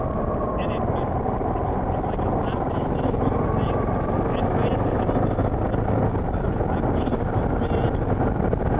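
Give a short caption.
Dual-sport motorcycle engine running on the move along a gravel road, with wind rushing over the helmet microphone. The engine pitch rises and falls slowly with speed, with scattered small ticks.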